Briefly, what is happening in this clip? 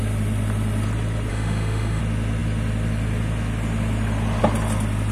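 JCB 8016 mini excavator's small diesel engine running steadily while the machine tracks and slews.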